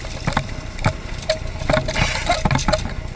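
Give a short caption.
Honda Cub 110 Pro ridden over a rutted dirt track, heard from a helmet-mounted camera: a steady low rumble of engine and wind, with repeated knocks and rattles as the bike jolts over bumps.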